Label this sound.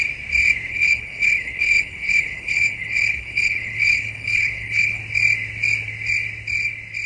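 cricket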